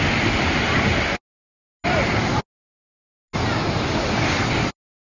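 Steady rush of a waterfall pouring into a pool. The sound cuts out abruptly to dead silence three times, for about half a second to a second each.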